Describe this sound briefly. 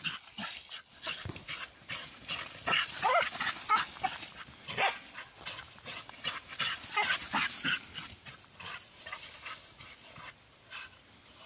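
Brittany spaniel puppies playing rough.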